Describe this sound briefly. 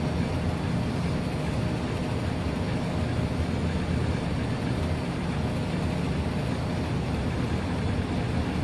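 Ord-Bot 3D printer printing: its stepper motors buzz and whine in shifting tones as the head and bed move, over the steady noise of its cooling fans.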